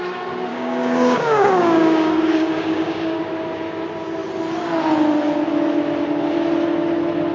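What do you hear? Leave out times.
BMW 3.0 CSL Group 2 race cars' 3.2-litre straight-six engines passing at full speed several times, the pitch climbing under acceleration and dropping sharply at gear changes and as the cars go by.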